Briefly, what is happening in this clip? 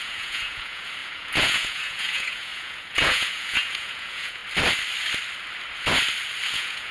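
A long-handled digging tool chopping down into dry grass and dirt to clear the ground.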